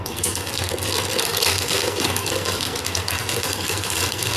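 Plastic wrapper of a chocolate-coated ice cream bar crinkling in rapid, irregular crackles as it is peeled open by hand.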